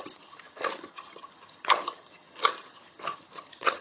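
Sliced zucchini tossed in a stainless steel mixing bowl, about six times. Each flip lands with a wet knock and a short metallic ring from the bowl.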